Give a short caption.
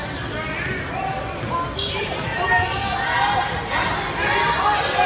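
A basketball being dribbled and bouncing on a hardwood gym floor during play, with short sharp impacts scattered through, over spectators talking in a large gymnasium.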